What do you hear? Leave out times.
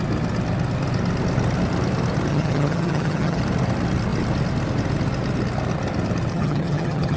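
Light aircraft's propeller engine running steadily at low power, heard from on board.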